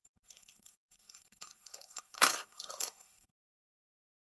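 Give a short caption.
Plastic parts and wiring being handled: scattered crinkles and clicks in three short bursts.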